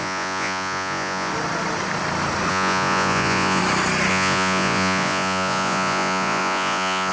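A motor vehicle's engine passing by: it grows louder to a peak about three and a half seconds in, then fades away.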